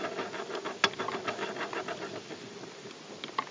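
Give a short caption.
Wooden skein maker on a spinning wheel being turned by hand as yarn winds off the bobbin, giving a rapid rattling clatter.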